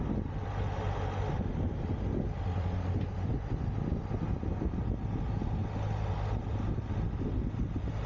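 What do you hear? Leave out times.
Steady low drone of a running vehicle engine, a constant hum with road or motion noise over it.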